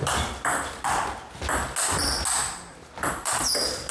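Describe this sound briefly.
Table tennis rally.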